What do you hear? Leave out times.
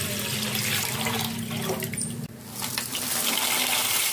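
Water poured from a plastic jug splashing into a pot.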